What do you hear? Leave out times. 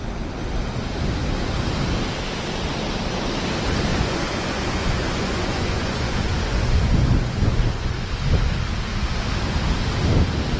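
Water pouring out of a spillway gate and churning into the canal, a steady rushing noise, with wind buffeting the microphone in uneven gusts.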